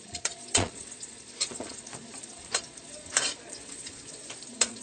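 Vegetables sizzling in a hot wok as a metal spatula stir-fries them, with sharp clacks of the spatula striking the pan about seven times at irregular intervals.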